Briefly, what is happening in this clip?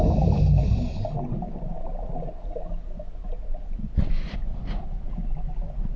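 Scuba diver breathing through a regulator underwater.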